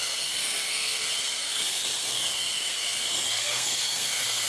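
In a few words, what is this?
angle grinder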